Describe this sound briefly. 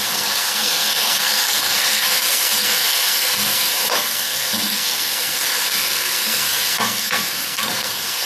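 Chicken pieces sizzling in hot fat with browned onions in an enamelled pot, a steady frying hiss. A metal spoon stirring them knocks against the pot several times.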